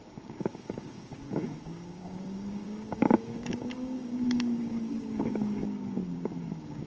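A motor vehicle's engine hum, rising slowly in pitch and then falling over several seconds as it passes. Scattered knocks and rattles go with it, one sharper knock about three seconds in.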